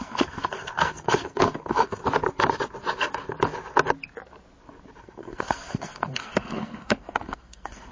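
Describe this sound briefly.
Handling noise as the camera is picked up and carried.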